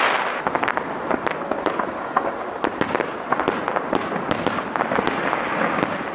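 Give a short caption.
Aerial fireworks going off in a dense, continuous run of bangs and crackles.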